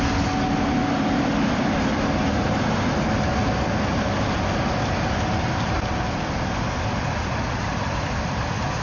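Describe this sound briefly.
Gleaner combine running steadily in the field while harvesting corn, its engine and machinery making a continuous loud drone.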